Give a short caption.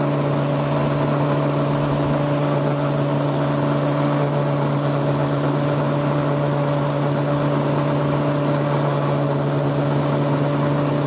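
Table-mounted angle grinder fitted with a sanding disc, running steadily with an even motor whine, while a piece of acrylic is pressed against the disc to sand its corners round.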